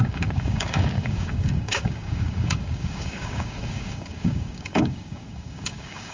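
A scatter of sharp clicks and knocks, about eight in all, two of them louder, over a faint low rumble.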